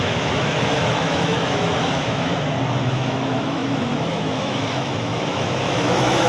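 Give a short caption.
A pack of UMP dirt-track modified race cars' V8 engines running hard around the oval.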